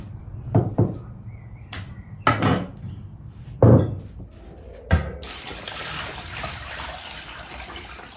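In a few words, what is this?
food preparation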